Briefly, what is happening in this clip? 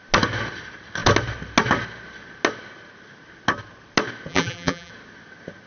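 Fireworks display.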